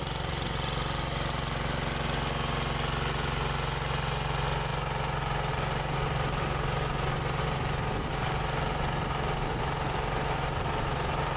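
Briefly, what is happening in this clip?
Kirloskar 15 hp power tiller's single-cylinder diesel engine running steadily under load as its rotary tiller churns through dry soil.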